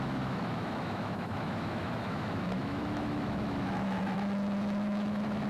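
A motor running steadily over loud rushing noise, its hum drifting a little up and down in pitch.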